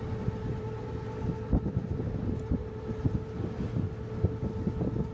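Motor launch's engine droning steadily while under way, with wind buffeting the microphone and a single knock a little over a second in.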